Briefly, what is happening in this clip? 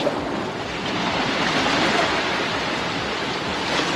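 Baltic Sea surf breaking on a sandy beach: a continuous wash of waves that surges louder several times as breakers come in.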